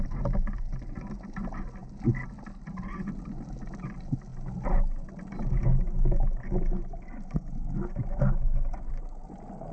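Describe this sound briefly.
Underwater sound picked up through a diving camera's housing as a freediver swims up with a speargun: water moving and bubbling, with scattered clicks and knocks.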